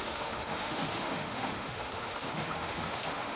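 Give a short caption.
Steady rain falling in a thunderstorm.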